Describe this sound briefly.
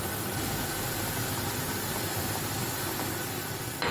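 Chopped oyster mushrooms and green peppers sizzling steadily in a frying pan.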